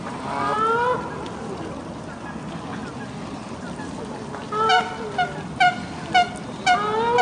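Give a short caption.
Canada geese honking.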